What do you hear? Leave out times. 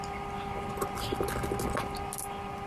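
Light, scattered clicks and taps of a small screwdriver and tiny screws as they are fitted into a phone's plastic midframe.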